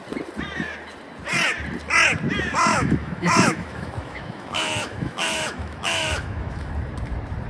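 Hooded crows cawing: a string of about eight harsh caws, the last three coming close together about four and a half to five and a half seconds in.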